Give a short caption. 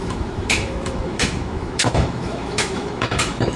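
A large butcher's knife chopping goat meat on a round wooden log chopping block.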